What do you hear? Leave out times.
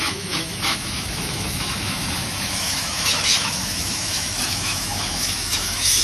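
Pressure-washer water jet hissing and splashing against a motorcycle, with a few brief louder bursts of spray.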